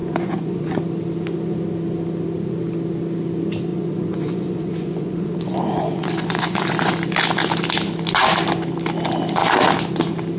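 Foil wrapper of a 2017 Topps Stadium Club baseball card pack crinkling and being torn open, starting about five and a half seconds in, with the two loudest rips near the end. Before that only a faint low hum.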